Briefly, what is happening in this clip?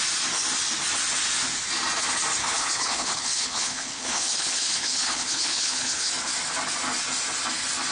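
CNC plasma cutter torch cutting steel plate, a steady hiss of the plasma arc and air jet.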